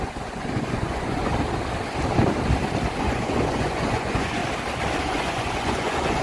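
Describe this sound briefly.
Surf breaking and washing up a sandy beach in a steady wash, with wind buffeting the microphone.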